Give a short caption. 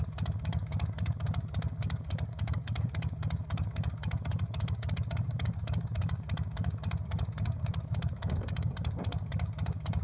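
A carbureted 117 cubic inch (1,916 cc) S&S V-twin on a 2005 Big Dog chopper idles moments after being fired up, running through a Paul Yaffe 2-into-1 SuperTrapp exhaust.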